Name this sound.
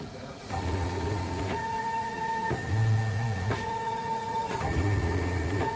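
3D printer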